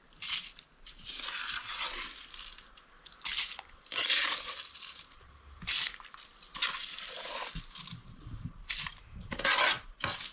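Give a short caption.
Irregular handling noises: scattered crunches, scrapes and light knocks.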